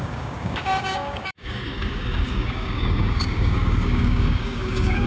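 Steady low rumble of vehicle traffic with a short vehicle horn toot about half a second in. A brief dropout follows, then the rumble comes back louder.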